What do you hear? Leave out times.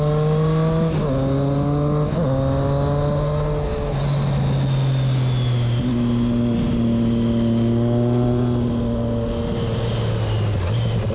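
Triumph Street Triple S 660 inline-three with an SC-Project exhaust, ridden under acceleration: the engine note climbs in pitch in several runs, each broken off by an upshift and picking up again lower.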